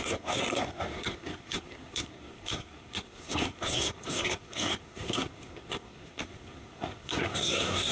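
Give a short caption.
Close-up chewing of a hand-eaten mouthful of rice and vegetables, with crisp crunches coming in irregular bursts and a couple of short pauses.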